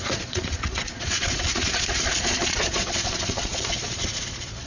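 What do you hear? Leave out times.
A wet sponge being squeezed and scrubbed in a soapy stainless-steel sink: squelching and sloshing of suds and water.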